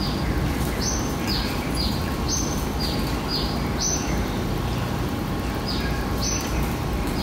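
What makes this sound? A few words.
bird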